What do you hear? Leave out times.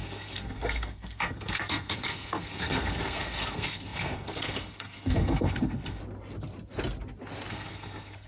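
Hands handling a plastic UK three-pin plug and braided fabric lamp cable: rustling cable and small plastic clicks.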